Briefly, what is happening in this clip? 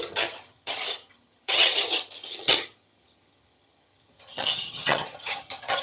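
Stainless steel plates and bowls clinking and clattering against each other as they are lifted out of a box and set down. The clatters come in a string of short bursts.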